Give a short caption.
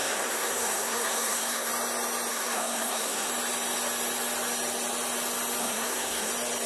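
Octa Takayama handheld round-knife cloth cutting machine running steadily with a constant hum and hiss as it cuts through a stack of fabric layers.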